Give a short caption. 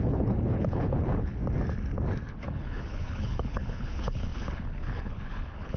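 Mountain bike riding fast downhill on a dirt and gravel trail: a steady low rumble of wind buffeting the microphone and tyres on loose ground, with frequent sharp clicks and rattles from the bike jolting over stones.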